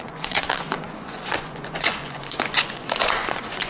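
Tape-wrapped cardboard parcel being opened: irregular crackling and scratching of packing tape and cardboard as it is picked at and cut with a pocket knife.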